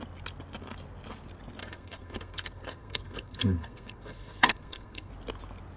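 Close-up eating sounds of chewy stir-fried chicken gizzards: many small sharp clicks and smacks of chewing and metal chopsticks, with a brief murmured voice sound about three and a half seconds in and a louder click a second later.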